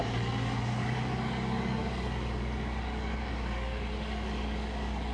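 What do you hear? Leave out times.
Diesel engine of a Kobelco crawler excavator running steadily while it digs and swings a bucket of soil, its note shifting slightly in pitch as the hydraulics take load.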